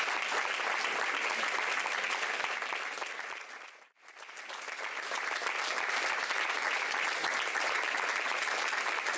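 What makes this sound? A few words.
applause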